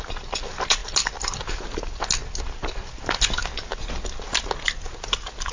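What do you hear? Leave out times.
A person chewing a mouthful of food right by a clip-on microphone: a quick, irregular run of wet mouth clicks and crunches.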